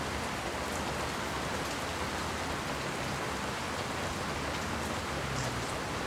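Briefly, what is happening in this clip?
Steady rain falling on surfaces, an even hiss with scattered small drip ticks and a faint low hum underneath.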